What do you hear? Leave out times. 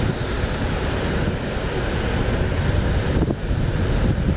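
Wind buffeting the microphone: a steady, fairly loud low rumble.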